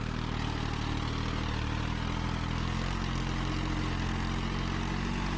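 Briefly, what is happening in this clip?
Farmtrac tractor's diesel engine running hard and steady while pulling a harrow.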